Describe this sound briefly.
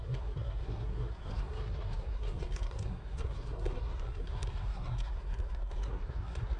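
Steady wind buffeting on a bike-mounted action camera's microphone while cycling, with tyre and road noise and scattered small clicks and rattles.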